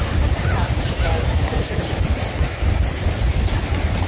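Low, uneven rumble of wind on the microphone, with a few faint bird calls about a second in.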